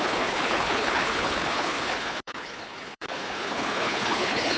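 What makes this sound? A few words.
ambient noise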